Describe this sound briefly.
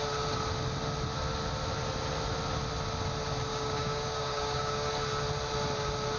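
A drone's electric motors and propellers, heard from the camera on board, whining steadily in flight at one held pitch that shifts slightly a few times, over a low rumble.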